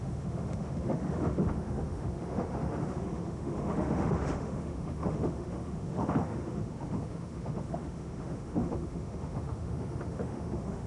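Steady low rumble with irregular splashes and gusts, as from a tour boat under way on the sea.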